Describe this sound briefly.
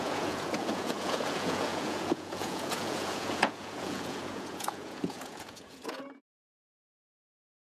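Boat running fast on four Mercury outboard motors, the motors humming under the rush of the wake and wind on the microphone.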